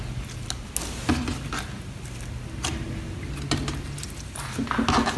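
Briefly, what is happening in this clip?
Clear glue slime being pressed, poked and stretched by hand on a wooden tabletop: irregular sticky clicks, crackles and squelches as the slime pulls away from the fingers and the table.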